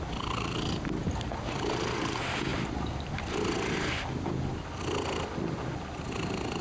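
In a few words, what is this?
cat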